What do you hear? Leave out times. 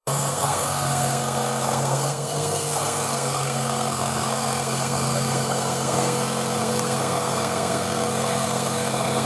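Electric wet stone-cutting saw running steadily: a constant motor hum under the hiss of the spinning blade.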